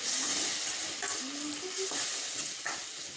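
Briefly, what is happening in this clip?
A steel spoon stirring and scraping a thick tomato-onion masala in a stainless-steel kadai over a steady frying sizzle. A few sharper scrapes against the pan mark the strokes. The spice powders have just been added and are being stirred in.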